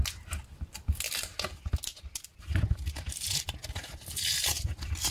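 Tape being peeled off a cast block of epoxy resin and wood, crackling and clicking as it lifts, with two longer ripping pulls in the second half and a thump from handling the block about two and a half seconds in.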